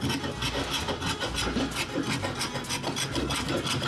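A large spoke shave being pushed and pulled along a white oak blank, its blade shaving the wood in quick, repeated scraping strokes.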